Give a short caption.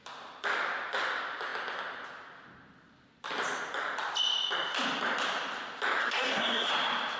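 Table tennis rallies: the plastic ball clicking sharply off the paddles and the table in quick succession, each hit ringing briefly in the hall.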